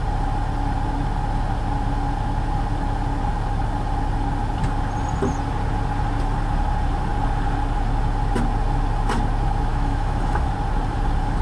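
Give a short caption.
Steady drone of a semi truck's engine and road noise inside the moving cab.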